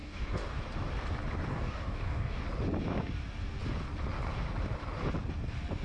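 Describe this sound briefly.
Downhill mountain bike ridden fast over a dirt and gravel trail: steady rumble of knobby tyres on loose dirt with rattles from the bike, under heavy wind noise on the microphone.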